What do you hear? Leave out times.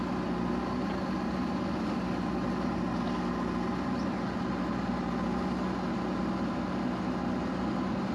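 Diesel engine of a JCB 3DX backhoe loader running steadily at an even speed as the machine works.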